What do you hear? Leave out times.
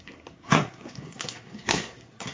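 A cardboard shipping box being cut open with a small knife and pulled apart by hand: irregular scraping, crackling and crunching of cardboard and tape.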